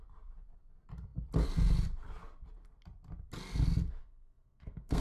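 Small electric screwdriver running in three short bursts of about half a second each, backing the screws out of a plastic device case, with light clicks between the runs.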